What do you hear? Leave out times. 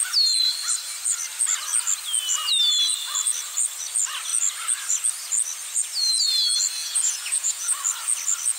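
Ambient forest soundscape.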